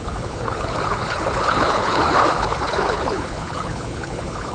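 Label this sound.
seaside ambience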